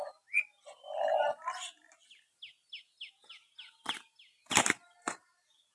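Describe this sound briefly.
Two doves squabbling on the ground.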